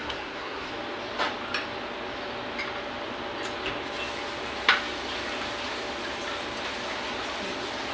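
A few light clicks and taps of spoons and garlic bread on ceramic plates and bowls during a meal, the sharpest about halfway through, over a steady background hiss.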